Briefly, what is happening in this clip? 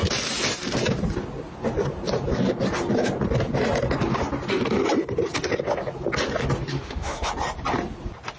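Close-up handling sounds of packing: fabric and plastic rustling, scraping and light knocks as items are moved and set in place.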